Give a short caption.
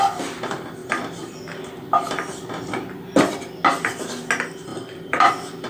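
Wooden spatula knocking and scraping against a non-stick kadai while fried cashews are scooped out of ghee.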